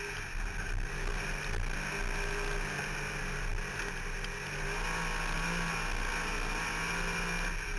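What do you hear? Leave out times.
Race car engine heard from inside the cockpit, running hard at racing speed.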